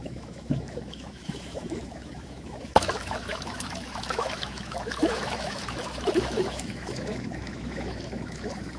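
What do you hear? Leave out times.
Wind on the microphone and water washing past the hull of a small sailboat under way, with a few short light knocks.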